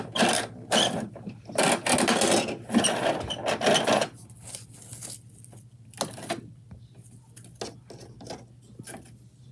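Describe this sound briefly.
Small plastic pieces clicking and clattering against the plastic rear hopper of a Bruder toy garbage truck as they are handled and dropped in, in irregular bursts with a few quiet pauses. A faint steady low hum runs underneath.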